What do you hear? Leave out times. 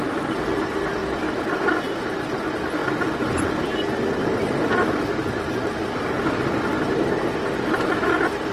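Delta 3D printer running mid-print: a steady hum from its stepper motors and fan.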